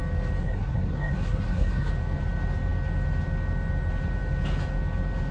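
Inside a moving New Routemaster (Borismaster) hybrid double-decker bus: a steady low rumble of the drivetrain and road, with a constant high whine over it and a few faint rattles.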